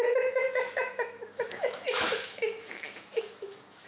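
A person laughing close to the microphone in a quick run of short pitched 'ha' pulses that slow and fade. A brief scraping rustle comes about two seconds in.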